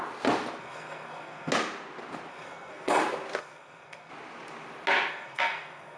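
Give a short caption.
Kitchenware knocking on a wooden table: a metal baking pan and plate being moved and set down, about eight sharp knocks.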